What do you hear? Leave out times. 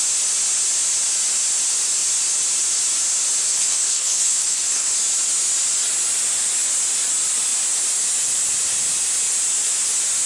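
Homemade spark-gap Tesla coil driven by a ZVS driver and flyback transformer, running with a loud, steady, high-pitched hiss from its spark gap and the arc streaming off its top load.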